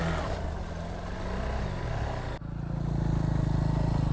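Motorcycle engine running at low revs on a muddy trail. About two and a half seconds in, the sound cuts abruptly to a louder, steady engine running at low revs close by.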